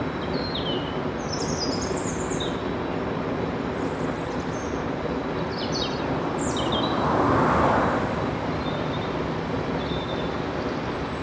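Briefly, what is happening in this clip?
Street ambience: a steady traffic hum with small birds chirping on and off throughout.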